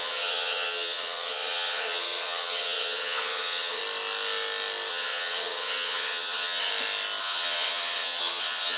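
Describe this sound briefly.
Corded electric dog clippers running with a steady buzz as they cut through the dog's facial fur.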